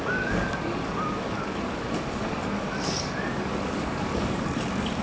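A Renault Trucks D van's engine running steadily at low speed, amid the constant noise of city street traffic.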